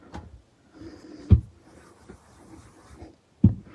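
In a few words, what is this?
ink pad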